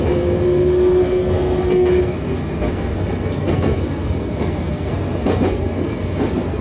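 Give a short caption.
Electric commuter train heard from inside the passenger car: a steady running rumble with irregular clicks of the wheels over rail joints.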